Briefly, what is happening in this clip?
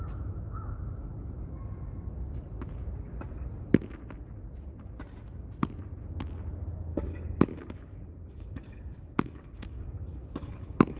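A ball being hit against a wall over and over.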